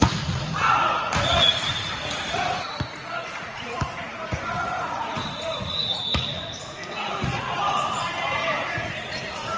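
Volleyballs being struck and bouncing in a large gym: sharp slaps at irregular intervals, the loudest just after the start, over background chatter and shouts from players and spectators.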